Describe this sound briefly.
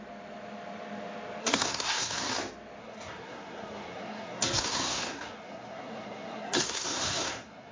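MIG welder tack-welding a perforated steel grate into a sheet-steel box.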